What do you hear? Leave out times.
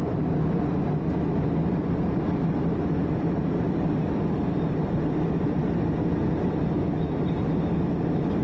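Steady jet engine and airflow noise inside an airliner cabin in flight.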